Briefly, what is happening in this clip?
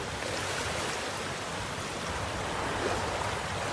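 Small waves of shallow surf washing in over flat wet sand.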